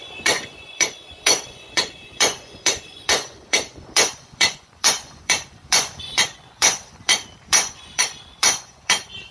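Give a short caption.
Hand hammer tapping steadily on the tool-holder barrel of a 5 kg demolition hammer, driving the part into its gear housing.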